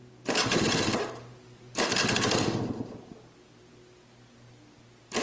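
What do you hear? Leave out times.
2005 KTM 200 EXC's single-cylinder two-stroke engine, converted to electric start: two short bursts on the starter.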